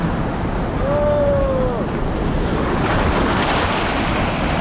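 Shallow seawater rushing over a rocky tidal shelf, with heavy wind buffeting the microphone. A wave surges and splashes, loudest about three seconds in. A short, slightly falling tone sounds about a second in.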